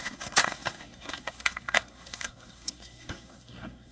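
Plastic blister pack of a Hot Wheels die-cast car being pried and torn off its cardboard card: a quick, irregular run of sharp crackles and snaps that dies away near the end.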